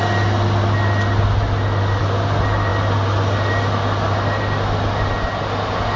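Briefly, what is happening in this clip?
Tracked snow groomer's diesel engine working hard, revving up and down as it pushes avalanche snow.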